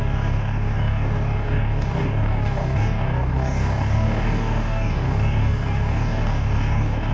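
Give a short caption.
Sany SY35 mini excavator's diesel engine running steadily under load, a deep hum, with a whine from the hydraulics that wavers up and down as the arm and bucket dig.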